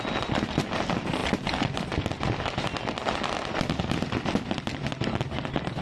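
A large fireworks display: aerial shells bursting in a dense, continuous barrage, the bangs coming rapidly and overlapping with no pause.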